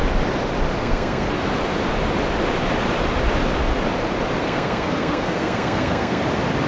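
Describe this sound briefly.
Steady wash of open sea and wind, with no engine or horn tone.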